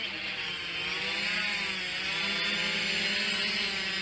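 Quadcopter drone's motors and propellers whining as it hovers low, the pitch sagging and rising again a couple of times as the FIMI X8 2020 trims its height.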